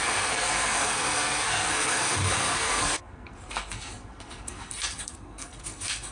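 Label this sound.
frying pan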